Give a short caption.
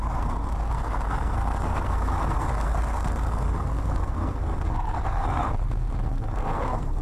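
Car driving noise as picked up by a dashcam inside the car: a loud, steady low rumble of engine and road noise.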